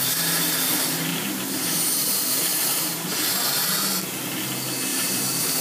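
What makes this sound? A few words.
breathing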